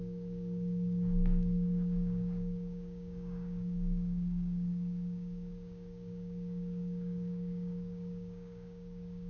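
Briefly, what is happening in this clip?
Crystal singing bowl ringing a low, pure sustained tone with a slow wavering pulse, gradually fading as it rings out.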